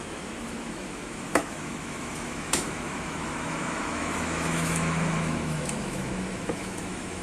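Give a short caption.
Large curved knife chopping through a fish onto a wooden log block.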